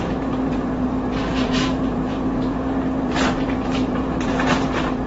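Plastic freezer bag crinkling in several short rustles as raw chicken breasts are handled and packed into it, over a steady low hum.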